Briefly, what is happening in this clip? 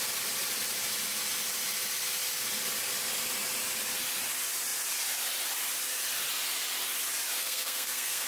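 Pressure washer jet spraying water onto a steel wheel and tire, rinsing off the wheel and tire cleaner.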